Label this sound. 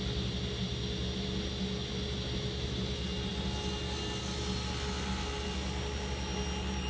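table saw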